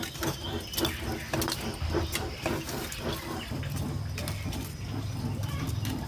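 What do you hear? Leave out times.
Hand-pumped tube bellows puffing air into a charcoal furnace, with the charcoal crackling in many sharp clicks and birds chirping.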